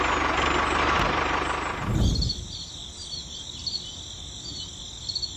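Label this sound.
engine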